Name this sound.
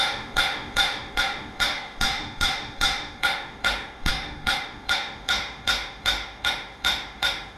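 hammer and anvil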